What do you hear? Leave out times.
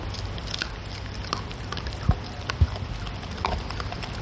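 Shiba Inu chewing on a hard stick treat: scattered small clicks and crunches of teeth on the chew.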